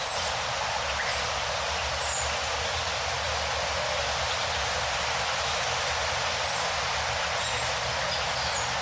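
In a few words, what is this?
outdoor ambience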